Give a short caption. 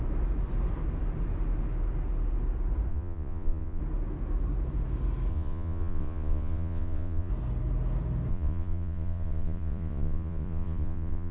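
Maruti 800's 796 cc three-cylinder petrol engine running steadily under way, with a continuous low rumble of engine and road noise.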